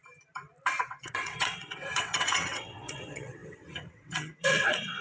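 Metal clicks and clinks of a steel shift rail being slid through a tractor gearbox housing and its shift fork, ending in a sharper knock. A steady low hum runs underneath.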